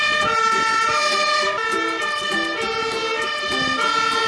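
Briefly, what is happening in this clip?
Fire engine siren sounding, its pitched notes alternating steadily between high and low.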